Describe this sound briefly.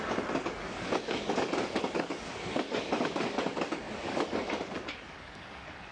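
Passenger train running past along a station platform.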